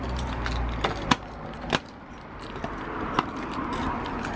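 Keys jangling and a key working the lock of a metal post office box, with a few sharp clicks.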